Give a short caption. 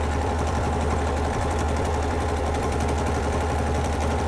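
Domestic sewing machine stitching a free-motion quilt.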